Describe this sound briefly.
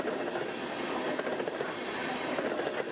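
A long train of empty coal cars rolling steadily past, a continuous rumble with the wheels clicking over the rails.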